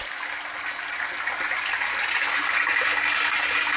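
Pump-fed water running from a tap and pipe outlet and splashing into a plastic barrel of water, a steady rushing that starts suddenly and grows louder over the last couple of seconds.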